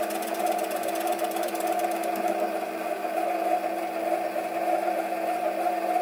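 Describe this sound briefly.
Sieg SC3 mini lathe running with its four-jaw chuck spinning while a lathe tool takes a facing cut on a small workpiece: a steady motor and gear whine.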